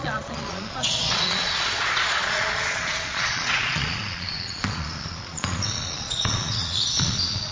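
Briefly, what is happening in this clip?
Basketball game on a wooden gym floor: the ball bouncing as players dribble, with players' voices calling out across the court, echoing in a large hall.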